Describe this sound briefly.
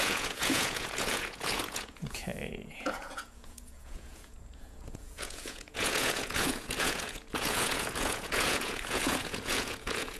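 Plastic potato grow sack crinkling and rustling as it is unfolded and opened out by hand.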